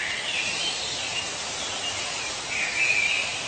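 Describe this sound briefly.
Nature ambience.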